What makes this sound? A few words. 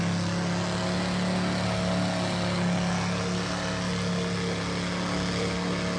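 buggy engine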